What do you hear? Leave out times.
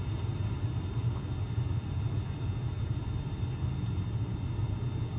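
Steady low background rumble, even throughout, with no distinct events.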